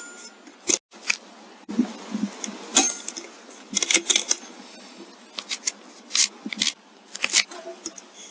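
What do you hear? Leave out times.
Shots from a .22 PCP air rifle (Airmaks Krait L) fired at rats: sharp snaps.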